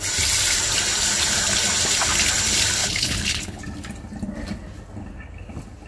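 Kitchen water tap running: a steady rush of water that starts suddenly a little under half a second in and is shut off about three seconds later.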